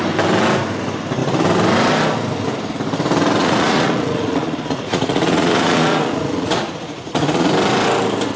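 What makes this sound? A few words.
motorcycle engine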